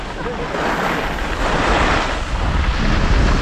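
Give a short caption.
Heavy wind buffeting an action camera's microphone while skiing downhill, with the hiss of skis on packed, groomed snow swelling with each turn.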